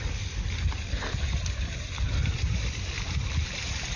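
Water of a garden fountain splashing steadily, with low rumbling on the phone's microphone.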